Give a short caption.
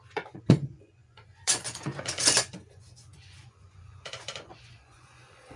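Irregular metallic clanks, knocks and rattles from the motor-and-arm assembly of a 14-inch cut-off saw being handled and fitted onto its steel base.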